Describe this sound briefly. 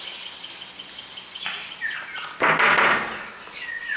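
Birds chirping faintly over quiet room tone: a few short, falling chirps.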